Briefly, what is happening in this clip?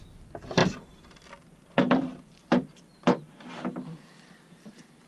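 Wooden knocks and scraping at a sailboat's wooden companionway.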